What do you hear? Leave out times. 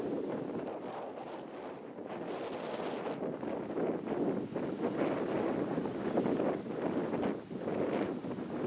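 Wind buffeting the camera microphone.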